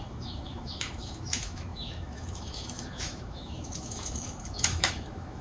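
Scissors cutting through folded origami paper: a handful of quiet, sharp snips, the loudest two close together about four and a half seconds in.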